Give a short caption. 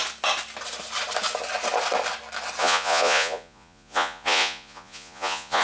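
Unpacking noise: plastic packing bags crinkling and polystyrene packing pieces rubbing as a benchtop spindle sander is pulled from its box, in irregular bursts with a few sharp knocks of parts being handled.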